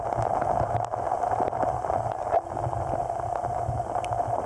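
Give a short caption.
Water heard through a camera held underwater in its housing: a steady muffled hiss and low rumble, with scattered faint clicks and gurgles as the water stirs around it.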